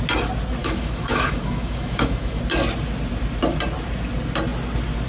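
Metal spatula scraping and clacking against a frying pan as vegetables and clams are stir-fried, about two strokes a second at an uneven pace. A steady sizzle of frying runs underneath.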